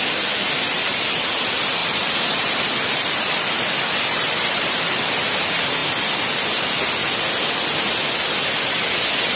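A 50-metre two-tier mountain waterfall rushing close by. It is a loud, steady hiss of falling water that does not change.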